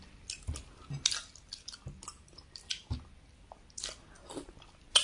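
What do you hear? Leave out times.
Close-miked chewing and wet mouth smacks of someone eating eba (cassava garri) with egusi soup by hand: irregular sharp clicks and squelches.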